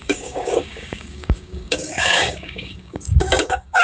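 A metal spatula scraping and knocking against a steel kadai as chicken pieces are stirred in hot oil and masala, with sizzling from the frying. The sizzle swells about halfway through, and the loudest knock of the spatula comes near the end.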